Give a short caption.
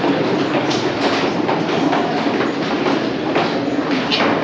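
Footsteps and shuffling of a group of visitors going down a stairwell, many steps overlapping over a steady crowd noise.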